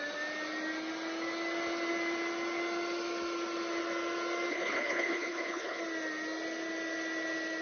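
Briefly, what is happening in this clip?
Handheld electric paddle mixer running steadily, its motor whining as the paddle stirs a tub of thincoat render.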